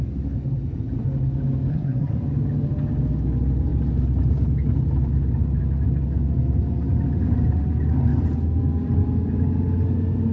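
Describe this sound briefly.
Car engine and road noise heard from inside a moving car: a steady low rumble, with a faint engine whine that glides up in pitch several times as the car gathers speed.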